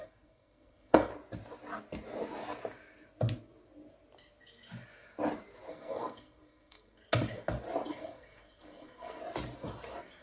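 Wooden spatula stirring thick blended tomato stew in a pot, scraping and squelching through the sauce, with about six irregular knocks as it strikes the pot's side.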